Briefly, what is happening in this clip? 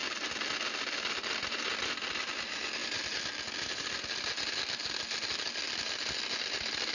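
24-volt battery-powered DC mixer grinder running steadily, its steel blade grinding a dry powder in a small stainless steel jar: a steady high motor whine over an even hiss.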